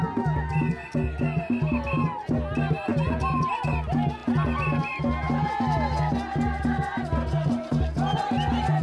Freedom Square, Binga, Zimbabwe - Women's Day Celebration
recordings from the first public celebration of International Women’s Day at Binga’s urban centre convened by the Ministry of Women Affairs Zimbabwe